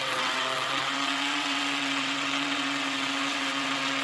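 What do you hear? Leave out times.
Countertop jug blender running steadily, blending green peppers, oil and spices into a liquid marinade.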